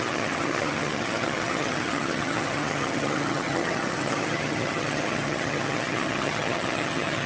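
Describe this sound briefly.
A burst water main gushing, a tall jet of water rushing and spraying steadily as it falls back on the ground.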